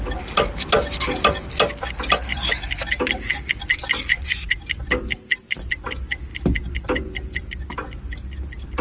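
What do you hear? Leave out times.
Many clocks ticking at once, several tick rhythms overlapping into a dense clatter.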